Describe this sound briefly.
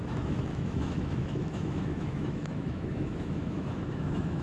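R142 subway train running on elevated track, heard from inside the car: a steady noise of wheels on rail and the car in motion.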